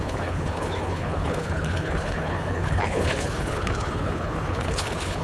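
Steady outdoor background noise: a low traffic-like hum and hiss, with a faint tone that slowly rises and then falls in pitch through the middle, and a few faint clicks.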